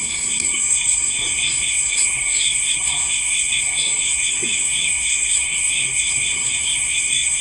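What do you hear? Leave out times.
Night chorus of crickets and other insects.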